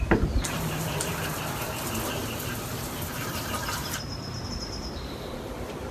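Garden hose spray nozzle spraying water onto the sandpaper for about three and a half seconds, cutting off sharply.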